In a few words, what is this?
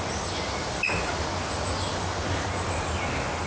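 bird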